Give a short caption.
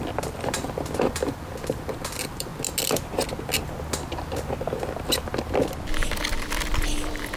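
Handling noise from stuffing electrical wires and plastic wire nuts into an outdoor electrical box.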